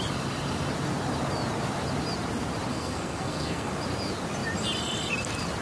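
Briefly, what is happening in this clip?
Outdoor ambience.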